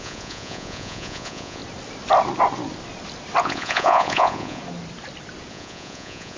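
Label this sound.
animal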